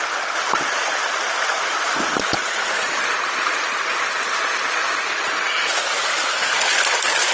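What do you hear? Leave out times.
Mountain stream water rushing steadily over stones, with a few sharp knocks here and there.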